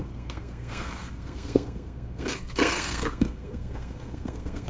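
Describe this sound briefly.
Cardboard shipping case being opened by hand: flaps scraping and rustling.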